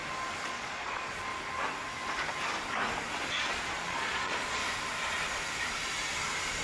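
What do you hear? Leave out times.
Loaded coal hopper wagons rolling slowly past on the rails.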